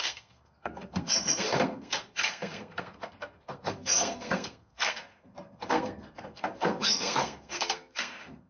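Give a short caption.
Irregular knocks, rubs and clatter of hand and cordless-drill work against a pickup's steel roll pan and bed, with a couple of brief high squeaks.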